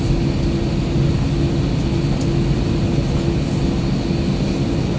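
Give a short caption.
Steady engine drone of an Airbus A321 airliner taxiing, heard inside the passenger cabin. It is a constant low hum with a faint high whine over it.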